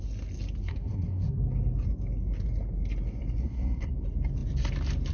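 Biting into and chewing crispy fried chicken, with irregular crunches and crackles that come thicker near the end, over a steady low hum.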